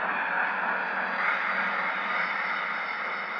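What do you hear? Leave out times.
Closing bars of a dark psytrance track with the kick and bass gone: a dense, hissing noise drone with faint held tones above it, slowly fading out.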